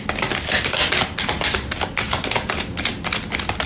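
A deck of cards being shuffled by hand: a quick, irregular run of light card clicks, busiest about half a second in.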